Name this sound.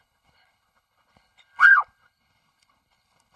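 dog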